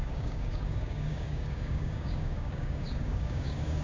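Steady low rumble of road traffic and wind on the microphone of a moving bicycle, with no clear single event standing out.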